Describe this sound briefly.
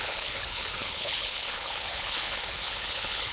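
Vegetables sizzling and frying in a camp oven on campfire coals, stirred with a utensil: a loud, steady hiss.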